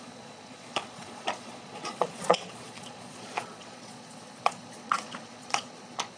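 Wooden chopsticks picking through sauced chicken on aluminium foil: sporadic light clicks and taps, about one or two a second.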